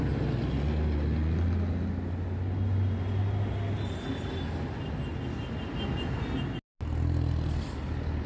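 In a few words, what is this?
bus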